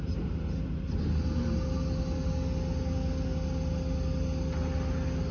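Hydraulic wheel lift on a Century rollback tow truck being raised and tucked up. Under it, the truck's 6.6 L Duramax diesel runs with a steady hum from the hydraulic drive, which shifts a little about one and a half seconds in.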